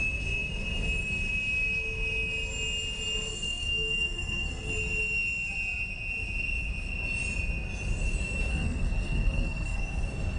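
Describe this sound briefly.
CSX freight train of tank cars and covered hoppers rolling through a sharp curve, its wheels squealing against the rail over a steady low rumble. Several high squeal tones come and go and overlap, the flange squeal of steel wheels forced round a tight curve.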